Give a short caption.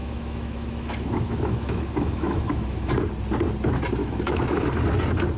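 Old CCC garbage truck's diesel engine running as the truck slows and pulls up.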